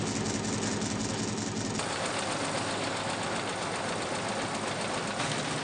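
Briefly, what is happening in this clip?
Multi-head industrial embroidery machines stitching, a fast, steady mechanical clatter of needles.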